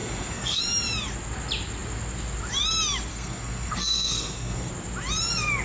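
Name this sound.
kitten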